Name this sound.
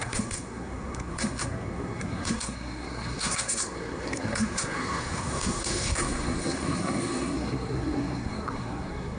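engine, tools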